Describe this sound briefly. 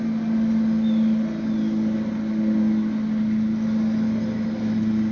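Outdoor ambience at a train stop: a steady low hum over traffic noise that swells and fades, with a few faint short high chirps scattered through.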